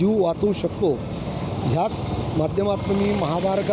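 A man talking over the steady noise of highway traffic, with trucks passing close by.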